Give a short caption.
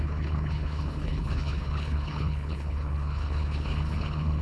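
Deutz Fahr Agrotron MK3 150 tractor's six-cylinder 7.1-litre Deutz diesel running steadily while pushing a front snowplow.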